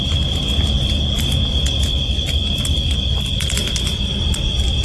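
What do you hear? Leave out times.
A brush-pile bonfire crackling, with scattered sharp pops and a steady low rush underneath, over a continuous high-pitched trill of night insects.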